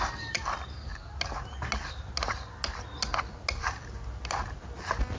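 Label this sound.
chopsticks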